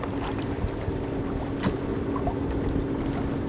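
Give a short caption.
Boat under way on open water: wind on the microphone and water rushing past the hull, over a steady low hum.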